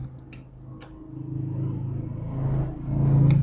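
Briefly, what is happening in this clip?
Scattered light metallic clicks and taps of hands and tools at a Honda CG125's rocker tappet adjusting screw while the valve clearance is set with a feeler gauge.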